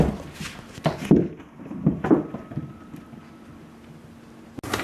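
Several dull thumps and knocks from a handheld camera being carried across a room, then a quieter stretch with a faint steady hum; near the end a sudden clatter begins.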